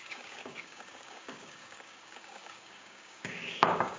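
Tomato sauce sizzling in a frying pan. Near the end, a wooden spatula scrapes and knocks against the pan as the sauce is stirred.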